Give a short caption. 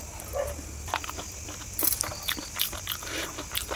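Close-miked eating sounds.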